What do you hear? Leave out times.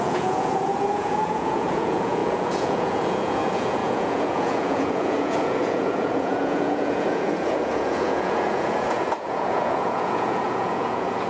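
Chichibu Railway 7000 series electric train (ex-Tokyu 8500 series) pulling out of a station.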